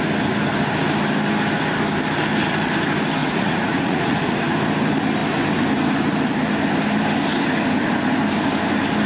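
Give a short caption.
Diesel-hauled passenger train heard from a car's open end platform: the locomotive's diesel engine drones steadily under the rumble of the car's wheels on the track.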